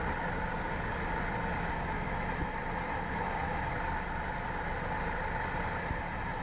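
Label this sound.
ferry engine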